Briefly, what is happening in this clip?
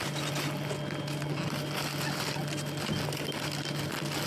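Plastic carrier bags and a laminated shopping bag rustling and crinkling as groceries are packed, with scattered clicks and knocks. A steady low hum runs underneath.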